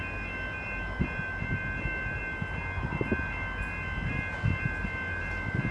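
Two XR class diesel locomotives heading a freight train, heard approaching from far off: a steady low engine rumble with steady high whining tones over it, and a few soft low knocks.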